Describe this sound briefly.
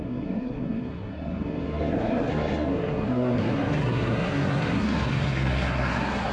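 De Havilland Canada DHC-4 Caribou's twin Pratt & Whitney R-2000 radial piston engines at full power on a touch-and-go, growing louder to a peak and dropping in pitch as the aircraft passes and climbs away.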